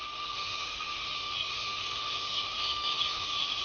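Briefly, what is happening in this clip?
A large colony of roosting fruit bats chattering and squabbling in a dense, continuous high-pitched din, over a steady whining tone.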